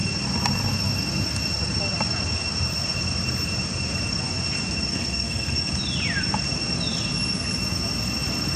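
Steady high-pitched drone of insects in the vegetation, over a low rumble, with two short falling calls about five and a half and seven seconds in.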